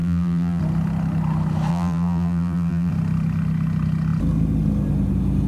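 Modified drift car engine idling steadily at low revs, its exhaust note changing about four seconds in.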